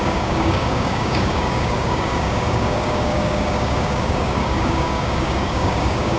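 Steady, even background noise with a faint hum, and one light click about one and a half seconds in.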